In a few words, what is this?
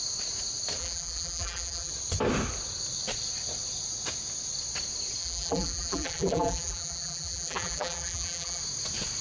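insects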